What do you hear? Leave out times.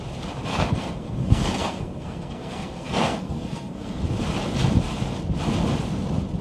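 Storm wind in a nor'easter gusting and buffeting the microphone.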